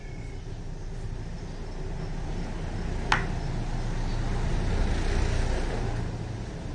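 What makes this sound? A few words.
rooster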